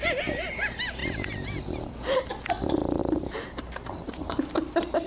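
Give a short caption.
Bulldog snoring and wheezing in its sleep.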